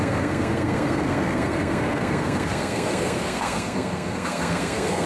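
Polythene film printing press and rewinding rollers running, a continuous mechanical rumble, a little quieter about three and a half seconds in.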